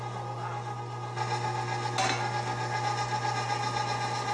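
Cabela's Carnivore half-horsepower #8 electric meat grinder running steadily under load, grinding venison through a 10 mm plate. It gets a little louder about one and a half seconds in, and there is one sharp knock about two seconds in.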